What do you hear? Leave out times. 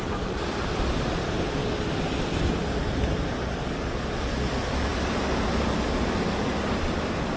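Sea surf washing and breaking on a sandy shore.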